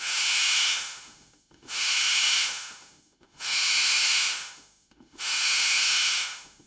sound of steamer from a coffemaker